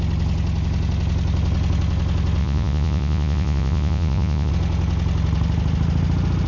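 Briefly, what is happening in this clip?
Volkswagen air-cooled flat-four engine of a Baja Bug, fitted with twin Empi carburettors and twin cannon exhausts, idling steadily.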